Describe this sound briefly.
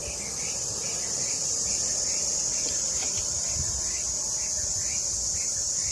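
Steady, high-pitched buzzing of insects.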